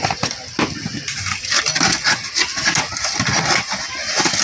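A run of sharp clicks and light knocks, about four of them prominent, from a plastic spice container being handled and firewood being pushed into the mouth of a clay stove.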